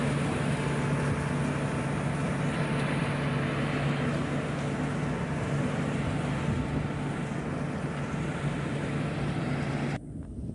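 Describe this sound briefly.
Tracked rice combine harvester running close by: a loud, steady engine and threshing drone with a constant low hum and a higher whine.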